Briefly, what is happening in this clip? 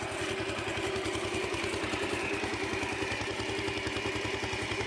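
Small stationary engine running steadily, belt-driving an irrigation water pump.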